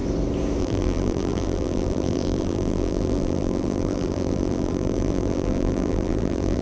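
Steady electrical hum made of several constant low tones, with a few faint ticks now and then.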